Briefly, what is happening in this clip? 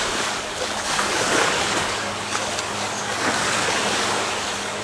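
Ocean surf washing on the shore with wind on the microphone.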